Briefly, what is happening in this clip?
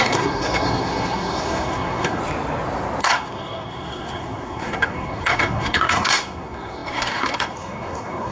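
Hammer tapping steel at a Jaguar E-type's rear brake caliper, working a seized part loose: a few scattered clinks of tools first.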